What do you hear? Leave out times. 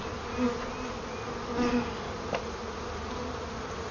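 Honeybees buzzing around a hive: a steady hum.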